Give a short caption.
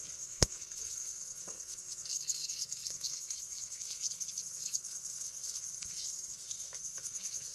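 Insects trilling steadily at a high pitch.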